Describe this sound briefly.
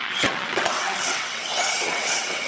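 Radio-controlled monster truck's electric motor whining as it speeds up and slows down, with its tyres on a concrete floor.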